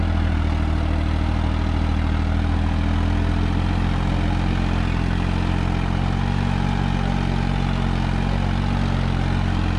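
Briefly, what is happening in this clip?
Farmtrac 60 tractor's diesel engine running steadily under load while pulling a weighted disc harrow.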